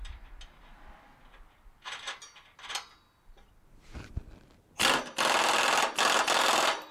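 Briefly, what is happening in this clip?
Scattered tool clicks and knocks on the mower deck.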